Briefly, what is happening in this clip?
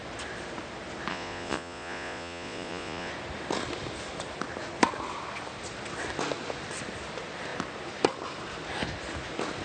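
Tennis rally on an indoor hard court: sharp pops of balls struck by rackets and bouncing, at irregular intervals.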